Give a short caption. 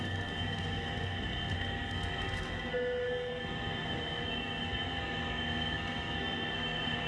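Airbus A321's CFM56-5B turbofan at takeoff thrust in the initial climb, heard inside the cabin beside the engine: a steady buzzsaw drone of many stacked tones, the sound of the fan blade tips running supersonic.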